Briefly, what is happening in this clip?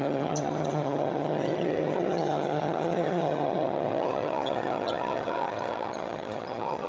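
Live basketball game sound: the ball bouncing on the hardwood court and scattered sharp knocks of play.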